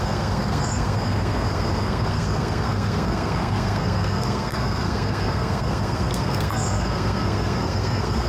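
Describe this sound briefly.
Steady high-pitched insect chorus, an unbroken drone.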